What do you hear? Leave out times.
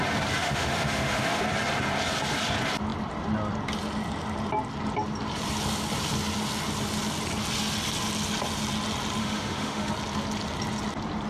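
Sliced onions frying and sizzling in oil in a stainless steel pot, stirred with a wooden spoon.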